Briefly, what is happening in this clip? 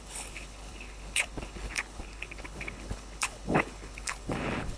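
Crunchy chewing and biting: irregular sharp crunches and clicks.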